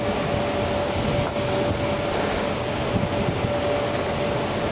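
Steady, loud running of crematorium machinery, a large fan or blower, with a constant whine held on one pitch. A few brief higher hisses come about two seconds in.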